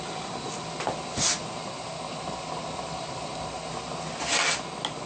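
Stuart Progress oscillating steam engine, just kicked over on live steam and turning slowly: two hissing exhaust puffs about three seconds apart, with a couple of light clicks. The slow beat fits the boiler pressure falling to zero right after start-up.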